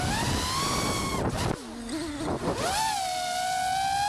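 FPV drone's motors whining in fast flight. The pitch rises, drops sharply about one and a half seconds in, wavers low, then climbs back about three seconds in and holds steady, over a rushing noise.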